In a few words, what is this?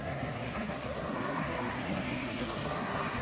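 road traffic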